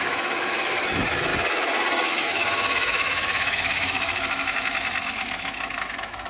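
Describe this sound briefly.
Four-blade chaff cutter running, its blades chopping dry fodder with a fast, even rattle.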